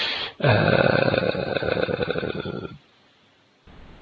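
A man's long, drawn-out hesitation 'euh' in a low, creaky, rattling voice, lasting about two seconds before the audio drops to silence.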